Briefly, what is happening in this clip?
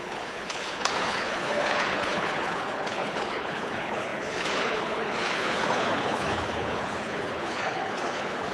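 Ice rink game sound: hockey skate blades scraping and carving the ice.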